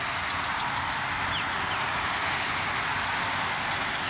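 Steady outdoor background hiss with a low hum, like distant traffic. Over it, faint short high chirps from a European starling: a quick run about half a second in, a falling one soon after, and another near the end.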